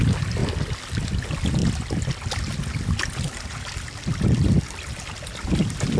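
Shallow muddy water splashing and trickling as stranded catfish thrash in it and are scooped up by hand, over a steady low rumble. The splashing swells louder a little after the middle and again near the end.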